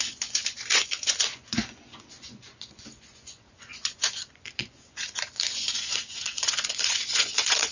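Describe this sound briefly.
Small clear plastic bag of diamond-painting drills crinkling and rustling as it is handled, with a few light knocks.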